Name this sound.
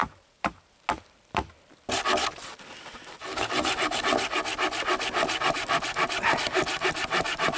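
wood cutting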